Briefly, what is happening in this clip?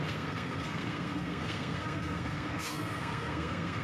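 Open freight wagons of an Indian Railways goods train rolling past close by: a steady loud rumble and clatter of steel wheels on the rails, with a thin steady high tone running through it and a couple of brief sharp clicks.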